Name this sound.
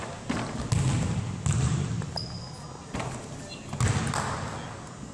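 basketball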